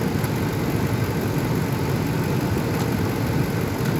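Vehicle engine idling steadily with the hood open, running on its alternator while the battery's ground cable is being disconnected. A couple of faint ticks from the wrench on the battery terminal.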